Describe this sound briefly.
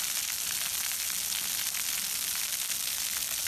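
Splash pad water jets spraying and the spray pattering on wet concrete: a steady hiss full of small splashes.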